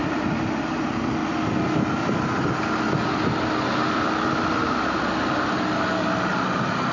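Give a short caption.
Crown Sumo tracked rice combine harvester running: its engine and threshing machinery make a loud, steady drone with a low hum.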